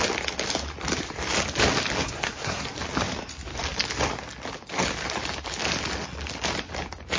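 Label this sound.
plastic bag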